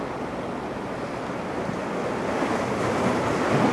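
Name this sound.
ocean waves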